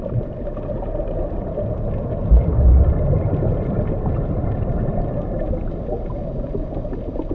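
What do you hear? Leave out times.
Underwater ambience of scuba diving: muffled rumbling and gurgling of divers' regulators and exhaled bubbles.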